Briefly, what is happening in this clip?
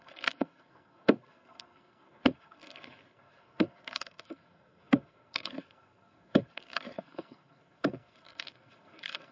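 Tip of a fixed-blade Aitor Combat Tec knife stabbing and prying into a wet dead conifer log.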